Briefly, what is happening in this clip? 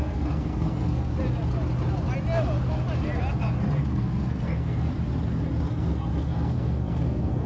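A car engine idling steadily close by, a low even rumble, with voices from the crowd in the background.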